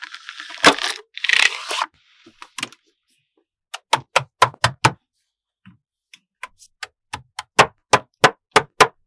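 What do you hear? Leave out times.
Small magnetic balls clicking and snapping together as rows and blocks of balls are set onto a magnet-ball build: many sharp clicks, some single, some in quick runs.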